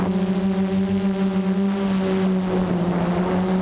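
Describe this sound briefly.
F330 quadcopter's brushless motors and propellers giving a steady, even-pitched whine, with rushing air noise swelling and fading as it flies.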